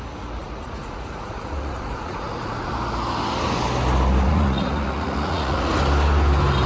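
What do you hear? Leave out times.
Street traffic.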